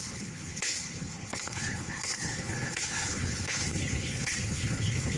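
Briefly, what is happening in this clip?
Repeated chopping of a hand-held blade into a tree trunk.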